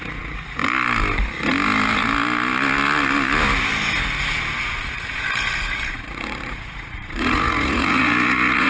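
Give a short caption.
Motocross bike engine heard from a camera mounted on the bike, revving up and falling back again and again as the rider accelerates and shuts off around a dirt track. It surges loudly several times.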